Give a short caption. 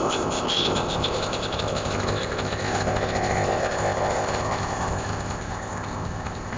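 Small live-steam garden railway locomotive and its coaches passing close by.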